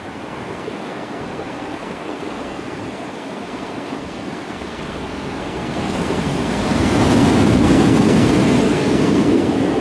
Ocean, Gran Canaria, Tasarte Beach
Taken at Tasarte Beach, a quite wild place in the south-west of Gran Canaria. An interesting sound, as the sound of the waves creates a kind of short echo or reverberation on the opposite cliff.
Atlantic, Beach, Gran-Canaria, Ocean, Sea, shore, Spain, surf, Tasarte-Beach, waves